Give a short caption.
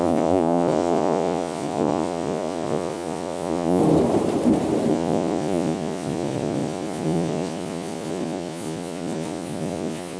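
Thunder rumbling overhead against a steady hiss of rain.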